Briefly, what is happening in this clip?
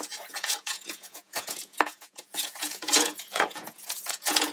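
Cured resin-soaked paper towels and release film being peeled and torn off a fiberglass-and-balsa laminate.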